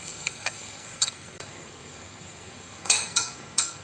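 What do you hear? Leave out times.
Marinated chicken tikka pieces being spooned into a hot frying pan with a little oil, giving a light sizzle. Spoon clicks and taps against the bowl and pan run throughout.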